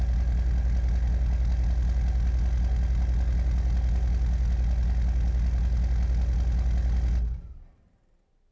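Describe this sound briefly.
1996 Chevy K1500's 6.5 L turbo diesel running at a steady high idle with a high turbo whistle.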